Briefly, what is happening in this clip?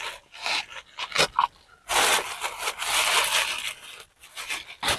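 Plastic bag crinkling and crab-leg shells cracking as seafood boil is handled and eaten, with some chewing.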